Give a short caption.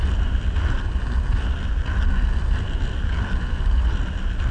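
Steady rolling noise of inline skate wheels on asphalt under a low wind rumble on the microphone.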